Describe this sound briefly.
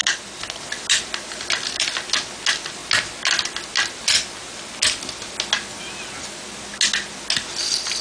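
Penn Jigmaster 500 conventional fishing reel being cranked by hand.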